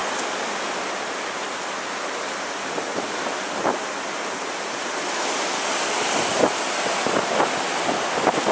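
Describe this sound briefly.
Heavy hurricane-driven storm surf breaking continuously.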